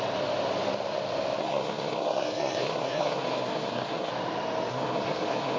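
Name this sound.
tractor engine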